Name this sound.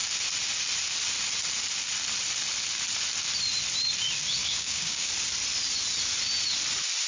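sizzling food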